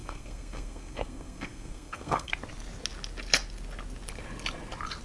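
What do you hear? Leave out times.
Close-miked chewing and crunching of crispy fried food, a steady run of crackly bites.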